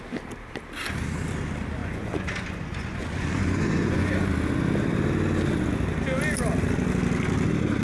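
A motorcycle engine comes in suddenly about a second in and keeps running, getting louder from a few seconds in.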